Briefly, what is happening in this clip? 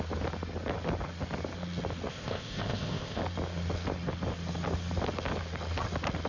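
Longtail boat's engine running at a steady low drone while under way, with wind buffeting the microphone and water rushing along the hull.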